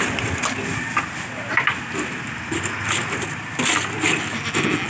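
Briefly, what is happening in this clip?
Goat feeding at a trough of dry chopped stalks: scattered crackling and rustling as it noses through and chews the fodder.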